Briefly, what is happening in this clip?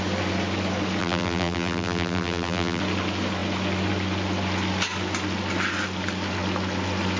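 Chicken deep-frying in hot oil, a steady sizzle over a constant low hum, with a few light clicks of pieces being handled.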